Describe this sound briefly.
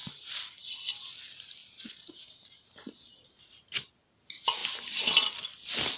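Hands kneading crumbly maida dough made with ghee and a little water: an irregular crunching, scrunching rustle as the dough is squeezed and pulled apart.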